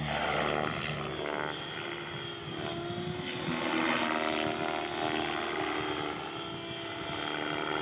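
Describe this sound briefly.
Radio-controlled helicopter flying inverted hurricanes. Its rotor buzz and a steady high whine sweep up and down in pitch and loudness as it circles past.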